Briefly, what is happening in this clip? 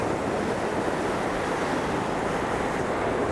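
Ocean surf breaking and washing over rocks in a steady, loud rush of white water.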